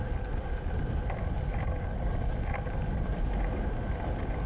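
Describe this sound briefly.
Road bicycle riding on wet pavement, heard from a camera mounted on the bike: steady wind buffeting on the microphone and road rumble with tyre hiss, a faint steady whine and scattered small rattles.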